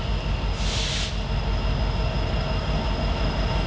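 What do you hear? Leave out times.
Norfolk Southern EMD SD60E diesel locomotive approaching with a train and starting to pass, its deep engine rumble slowly growing louder.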